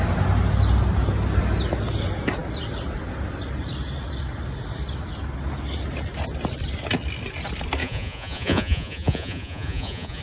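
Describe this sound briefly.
Outdoor ambience.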